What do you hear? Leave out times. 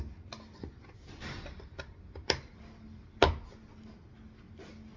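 Scattered sharp plastic clicks and light rustling as hands work the screw cap of an oat milk carton.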